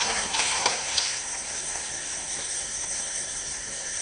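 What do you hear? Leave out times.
Insects calling: a steady high trill with repeated runs of rapid clicking chirps, over a low steady rumble.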